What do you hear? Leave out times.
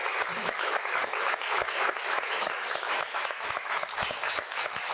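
Theatre audience applauding at the close of a live stage performance.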